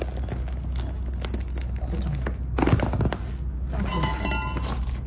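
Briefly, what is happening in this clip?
A string of light clicks and clinks of small hard objects being handled.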